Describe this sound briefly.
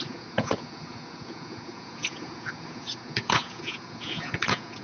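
Hard plastic card holders clicking and clacking against each other and onto the table as they are handled and laid out.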